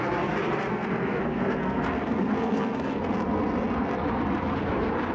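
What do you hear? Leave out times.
Fighter jet flying past overhead: a loud, steady jet engine roar with a slow sweeping, phasing quality as it moves across the sky.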